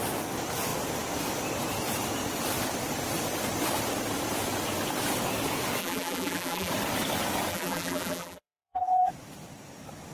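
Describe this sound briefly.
Steady rushing of a flowing stream, with faint footsteps through grass.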